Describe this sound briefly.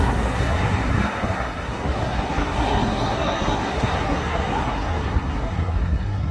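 City street traffic with a large vehicle passing close by.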